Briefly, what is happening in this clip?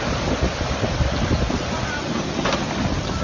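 Violent storm wind gusting hard and buffeting the microphone, with a dense rush of wind-driven rain.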